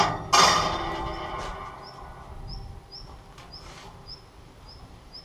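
A wire rack clanks twice against the steel grating and pipes, the metal ringing out and dying away over a second or so. After that a bird chirps over and over, a short high note about twice a second.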